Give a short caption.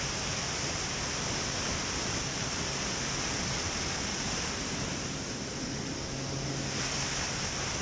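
Single-engine aerobatic plane's piston engine and propeller idling.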